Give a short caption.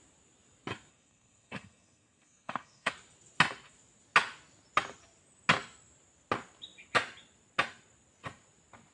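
Digging bar (barita) rammed down into bamboo poles to knock out the nodes inside.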